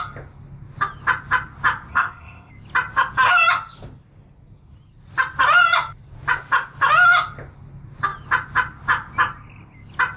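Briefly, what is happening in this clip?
Rooster clucking and calling over and over.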